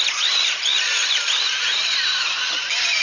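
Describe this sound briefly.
High-pitched whine of Axial SCX24 micro RC crawlers' small electric motors and geartrains, rising and falling in pitch as the throttle changes.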